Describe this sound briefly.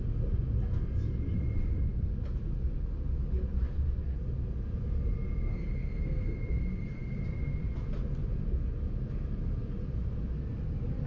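Steady low rumble of a Matterhorn Gotthard Bahn narrow-gauge train running on the rails, with occasional faint clicks.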